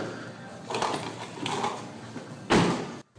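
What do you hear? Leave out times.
Car doors of a 2012 Chevrolet Cruze being shut as people get into the front seats.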